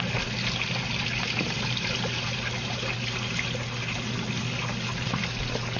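Water trickling and splashing steadily from a stacked-stone urn garden fountain into its pond.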